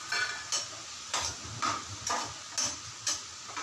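Metal ladle stirring and scraping mutton pieces in a stainless steel pan, about two ringing strokes a second, over a steady sizzle as the mutton sautés with ginger-garlic paste.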